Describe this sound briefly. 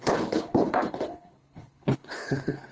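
One-handed bar clamp, reversed as a spreader, ratcheting in rapid even clicks as its trigger is pumped.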